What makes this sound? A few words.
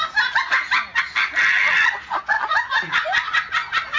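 laughter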